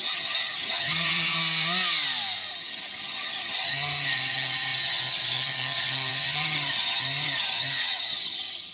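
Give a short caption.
Petrol chainsaw cutting a log, running at high revs with its engine pitch dipping and picking up again several times.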